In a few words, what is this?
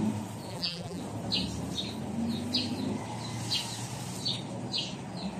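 bird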